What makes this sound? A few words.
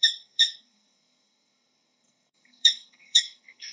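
prairie dog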